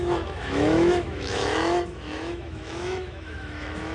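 Car engine revved high in a burnout, its pitch swinging up and down as the throttle is worked, with tyre noise. It is loudest from about one to two seconds in.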